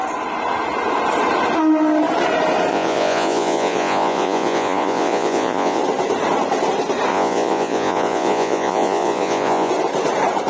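WAP-4 electric locomotive's air horn gives a short blast about one and a half seconds in as the train closes in. It is followed by the steady rush and rattle of its passenger coaches speeding past.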